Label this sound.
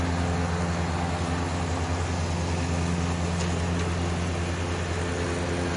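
tractor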